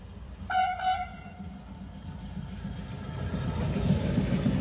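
Rail maintenance vehicle with a loading crane gives two short toots of its horn about a second in. Then its engine and wheels grow louder as it comes up and passes close by, with a thin high-pitched squeal over the top.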